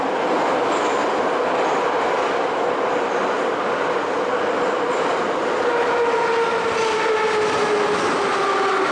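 Moscow metro 81-717 'Nomernoy' train running, heard from inside the car: a steady loud rumble of wheels on rails, with a whine that slowly falls in pitch over the second half as the train slows.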